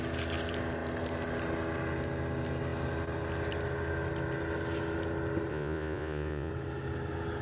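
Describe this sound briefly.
Powered paraglider (paramotor) engine running steadily in flight, a continuous drone.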